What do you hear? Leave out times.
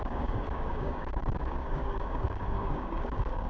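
Steady road and engine noise of a moving vehicle, picked up inside the cabin by a dashcam's microphone.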